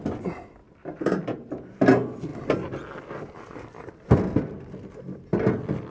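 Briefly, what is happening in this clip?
A mini-split outdoor condenser being lifted and set onto a metal wall-mount bracket: a run of heavy clunks and knocks, about five loud ones, with scraping and handling noise between.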